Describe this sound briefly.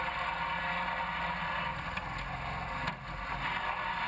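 Riding lawn mower's engine running steadily under load, heard close up, as the mower drives through shallow water and up onto grass.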